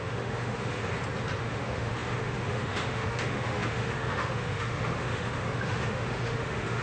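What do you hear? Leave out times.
Steady low hum and rumble of room noise picked up by an open courtroom microphone, with a few faint ticks and rustles.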